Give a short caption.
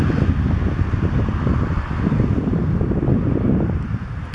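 Jelcz 120M city bus running in street traffic, heard through heavy wind rumble on the microphone.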